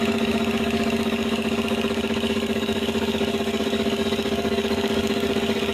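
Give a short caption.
Elgi 5 hp air compressor running steadily: its twin-cylinder piston pump and electric motor make a loud, even hum with a fast chugging pulse as it pumps the tank back up after cutting back in.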